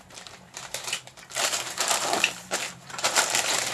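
Plastic snack wrappers crinkling and rustling as packets are handled and torn open. It starts about one and a half seconds in, after a few light clicks, and stays dense and crackly from then on.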